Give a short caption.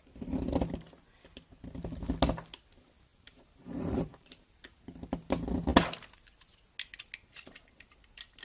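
Utility knife blade cutting and shaving a block of white soap: crunchy, scraping strokes with small crackles as pieces and flakes break off.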